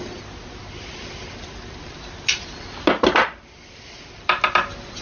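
Small metal blowlamp pump parts clicking and clinking as they are handled and set down on a wooden workbench: a single click about two and a half seconds in, then two short clusters of clinks.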